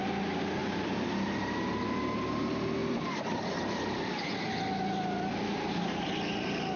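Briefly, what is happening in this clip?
Go-kart running hard on a race lap.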